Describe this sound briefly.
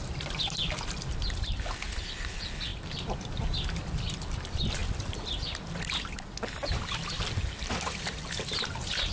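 Ducks bathing in a shallow water-filled trough: water splashing and sloshing as they dip and shake, many small irregular splashes with drips and trickles throughout.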